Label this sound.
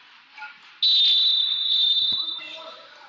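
whistle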